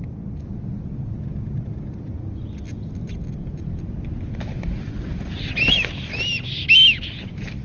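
Steady low background rumble. About five and a half seconds in come three short rising-and-falling bird calls, then scattered sharp knocks, and near the end a flurry of rustling and clattering as a black stork flaps its wings on the stick nest.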